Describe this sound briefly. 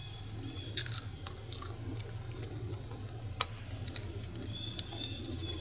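Light metallic clicks and rattles of a small stainless wood-burning camp stove and cup being handled and fitted together, a handful of sharp ticks spread through.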